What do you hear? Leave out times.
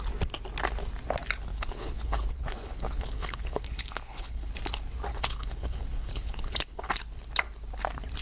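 Close-up mouth sounds of a crusty sweet bread being bitten into and chewed, full of irregular sharp crackles, over a steady low hum.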